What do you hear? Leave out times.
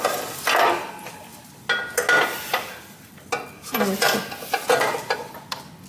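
Irregular metal clinks, taps and scrapes of a spark plug and socket tool being fumbled against a mower engine's cylinder head, a few with a short metallic ring, as the plug is worked at but does not catch its threads.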